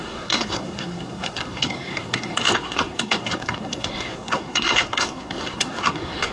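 Irregular metal clicks and taps, some in quick runs, as license plate screws are turned and fitted to a motorcycle's plate mount with hand tools.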